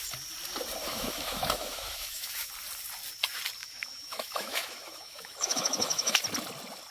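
Hooked fish splashing and thrashing at the surface of shallow water in several bursts while it is played on a bent rod, with a quick run of clicks about five and a half seconds in.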